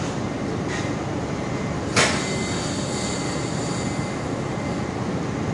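Steady rumbling hiss of natural gas flowing through a CNG pressure reduction station, with a faint high whistle. A single sharp metallic clack comes about one and a half seconds in.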